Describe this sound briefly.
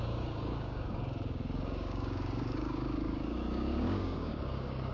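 KTM four-stroke single-cylinder dirt bike engine running while being ridden.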